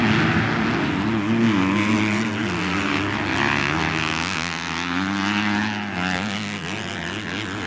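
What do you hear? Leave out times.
Four-stroke motocross bikes revving hard as they ride the track, engine pitch rising and falling over and over as the throttle is opened and chopped, with more than one bike heard at times.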